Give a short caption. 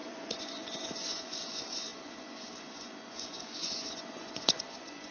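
Rustling and rubbing in two short stretches.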